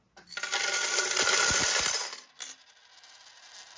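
A heap of metal coins pouring and jingling for about two seconds, then a single clink and a faint fading ring.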